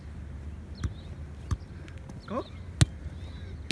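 Soccer ball being juggled: four sharp thuds of foot and body on the ball at uneven intervals, the third the loudest.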